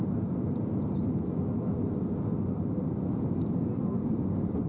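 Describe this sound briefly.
Steady in-cabin noise of an Airbus A320neo on approach, heard from a window seat by the wing: a dense, low rush of its Pratt & Whitney PW1100G geared turbofans and the airflow.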